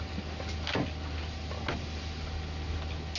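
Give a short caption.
Scattered sharp clicks and knocks of a Salem Master 6220G chainsaw's bar, chain and plastic side cover being handled and set in place during assembly.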